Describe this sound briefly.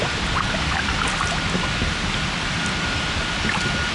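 Inflatable kayak gliding on still canal water.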